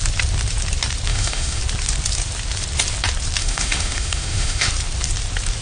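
Fire crackling: irregular sharp pops and snaps over a steady low rumble of flames, with one louder pop a little past three seconds in.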